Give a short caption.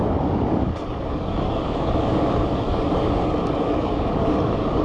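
Wind rushing over the microphone and tyres rolling on rough asphalt on an unpowered gravity speed trike descending at speed. The noise is steady and loud, easing briefly a few times.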